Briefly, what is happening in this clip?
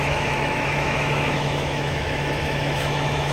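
Diesel engine of a truck-mounted crane running steadily as it holds the timber truss aloft, a constant low hum with a thin steady whine above it.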